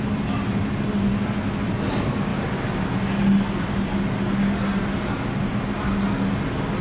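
Steady machinery drone inside a ship's vehicle deck, a constant low hum with one strong unchanging tone under a wash of noise.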